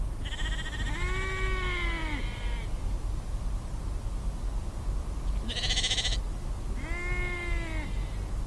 When I came home to Nortower Lodges, where I stayed in Shetland for Shetland Wool Week and for the North Atlantic Sheep and Wool conference, I heard a lot of baaing in the fields. I think this was the day when the ewes were separated from their ram lambs and the lambs were sent for meat. It was a lot of baaing, late into the night and I stood for a while and listened before heading to my bed.
Shetland Islands, UK